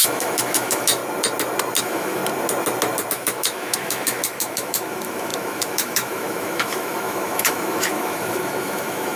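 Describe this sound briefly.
Rapid, light hammer taps on a steel blank at the anvil.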